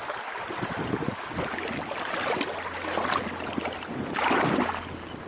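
Shallow river water rushing steadily, with short splashes and one louder splash about four seconds in as a hooked fish is drawn in through the shallows.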